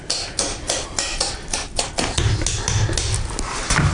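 Quick sharp clicks, about four a second, of a knife cutting through and snapping the rib bones of a large grass carp as the loin is freed from the ribcage.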